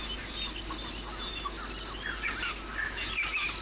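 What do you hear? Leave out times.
Insects and frogs chirring and calling steadily.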